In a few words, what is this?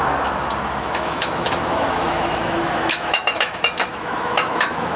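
torque wrench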